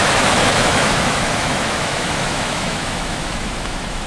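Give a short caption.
Ocean surf.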